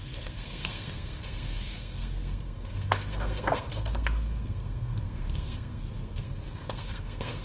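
Pages of a printed book being turned by hand. There is a faint hiss of paper sliding, then a page turning over with a few soft crackles and taps as the paper moves and settles.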